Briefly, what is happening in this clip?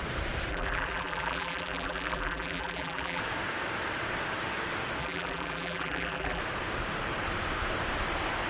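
A column of farm tractors driving past, their diesel engines running with steady traffic noise.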